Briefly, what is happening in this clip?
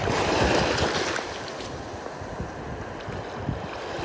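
Small waves washing up and breaking on a sandy shore, swelling and ebbing.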